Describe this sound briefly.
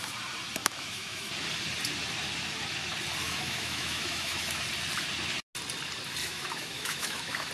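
Hands washing cucumber pieces and mint leaves in a steel bowl of water.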